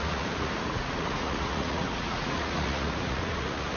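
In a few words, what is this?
surf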